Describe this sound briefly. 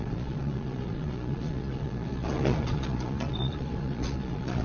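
Inside a city route bus: the engine drones steadily at low revs.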